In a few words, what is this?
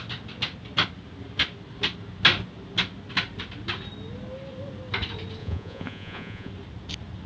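cat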